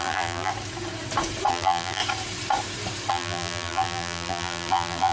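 Chopped onions frying in hot oil in a pan, crackling with irregular short pops a few times a second.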